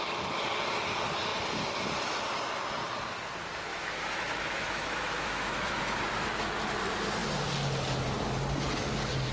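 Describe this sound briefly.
A GE 44-ton diesel locomotive runs past close by with its engine going.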